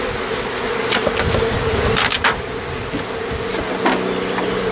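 A mass of honeybees buzzing steadily around an open hive. A few sharp knocks come through about a second in, twice just after two seconds, and once near four seconds.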